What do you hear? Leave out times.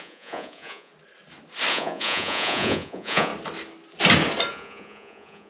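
Work noise of a snowplow being handled and fitted.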